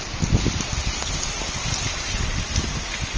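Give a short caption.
Torrential rain falling steadily: a dense hiss of drops pattering on surfaces.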